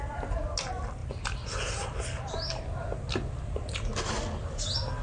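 A person chewing a mouthful of pan-fried noodles and egg, with many small, sharp, wet clicks of chewing. A few short bird chirps sound in the background.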